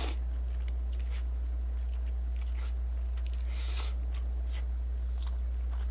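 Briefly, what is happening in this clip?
Close-miked chewing of Chapagetti black-bean instant noodles: scattered wet mouth clicks and smacks, a few of them louder.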